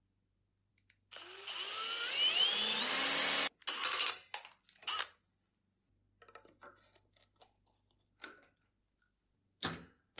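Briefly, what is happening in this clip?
Workshop tool sounds on metal: a sharp click.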